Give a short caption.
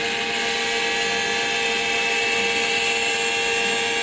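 Model 314 vertical gyroscope from a Boeing 737 spinning up after power-on: a whine rising slowly and steadily in pitch as the gyro rotor gains speed, over a steady hum.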